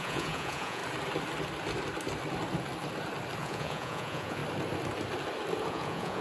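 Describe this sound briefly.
Model train of the BR 61 streamliner and Henschel-Wegmann coaches running on the track: a steady rushing noise of wheels rolling on the rails, with a few light clicks.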